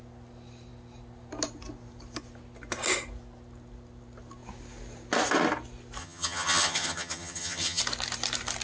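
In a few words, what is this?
plastic bag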